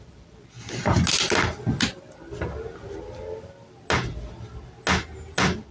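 A tissue rubbing and rustling along a stethoscope's rubber tubing, loudest a second or two in, then three short sharp clicks as the stethoscope is handled on a wooden table.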